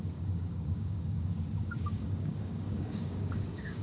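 Steady low rumble inside a car's cabin, the car held up in a traffic jam.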